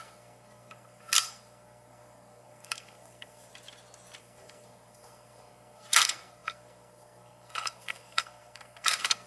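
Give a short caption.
Plastic LEGO bricks clicking and knocking as a LEGO model truck is handled and turned over in the hands.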